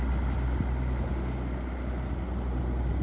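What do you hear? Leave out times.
John Deere 9400 4WD tractor's diesel engine running as the tractor drives.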